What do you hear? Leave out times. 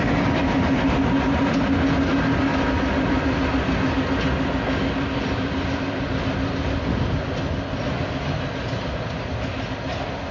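ChME3 shunting diesel locomotive's six-cylinder engine running with a fast, even throb, fading steadily as the locomotive moves away, over the rumble of the tank cars' wheels on the rails.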